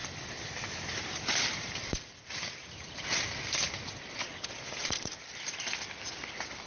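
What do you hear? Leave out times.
Leaves and branches rustling and swishing in bursts as people push through dense forest undergrowth.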